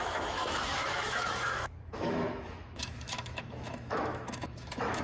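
Linear-rail bearing block sliding along an aluminium track, a continuous rolling hiss. About two seconds in it stops abruptly, followed by scattered light clicks and taps.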